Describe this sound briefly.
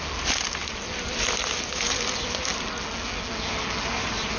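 Honeybees buzzing close by, a steady hum from the crowded cluster.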